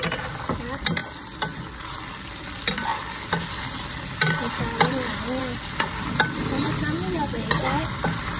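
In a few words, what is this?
stir-frying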